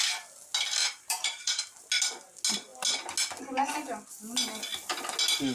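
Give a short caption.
Metal spatula scraping and clicking against a flat griddle (tawa) in quick, irregular strokes as halved pav buns toast in butter, with a light sizzle underneath.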